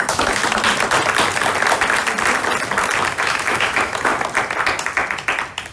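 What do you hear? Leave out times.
A congregation applauding.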